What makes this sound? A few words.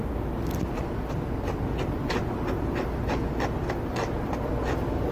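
brush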